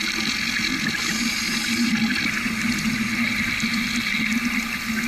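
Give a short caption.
Underwater ambience.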